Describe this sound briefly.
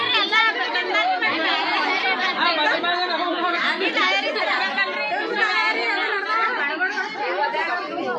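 Many women's voices talking over one another in a lively crowd chatter, with no single voice standing out.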